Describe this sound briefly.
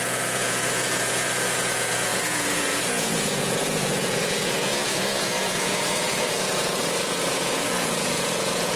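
Small modified four-stroke 120cc underbone motorcycle engines running at the drag-race start line, their pitch rising and falling as the throttles are blipped.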